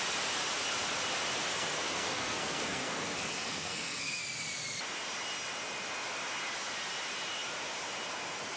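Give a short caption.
F-35B fighter jet's F135 turbofan engine.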